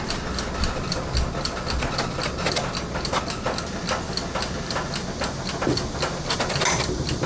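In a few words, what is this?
ticking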